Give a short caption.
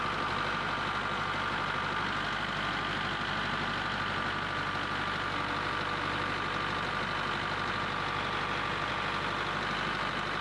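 Kubota MX5400 tractor's four-cylinder diesel engine running steadily under light load while it carries a stack of wooden pallets on loader pallet forks.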